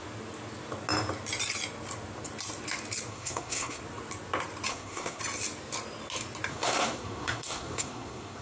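Steel spoon scraping and clinking against a stainless steel bowl, stirring spice powders and a little water into a masala paste. The scrapes and clicks come irregularly, starting about a second in.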